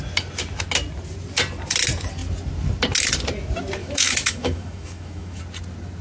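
Ratchet wrench clicking as a socket turns a brake caliper slide-pin bolt: a few single clicks, then several short, loud runs of rapid ratcheting in the middle of the stretch.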